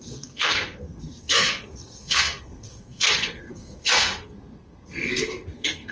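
Pages of a Bible being flipped by hand: five quick papery swishes about a second apart while looking for a passage, then a softer rustle and a light tap near the end.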